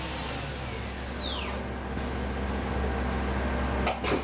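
CNC milling machine spindle spinning down after a finishing end-mill pass. Its high whine falls steadily over about two seconds, over a steady low hum and coolant spray. A few mechanical clunks come near the end as the machine changes to the next tool.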